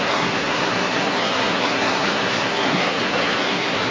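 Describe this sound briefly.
River water rushing past, a steady, even hiss with no let-up.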